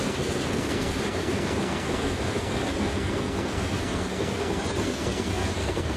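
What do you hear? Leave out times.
Loaded coal hopper cars of a Canadian Pacific coal train rolling steadily past on curved track: the continuous noise of steel wheels on rail.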